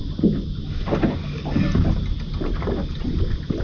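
Small waves lapping and slapping irregularly against the hull of a small fishing boat, with wind rumbling on the microphone.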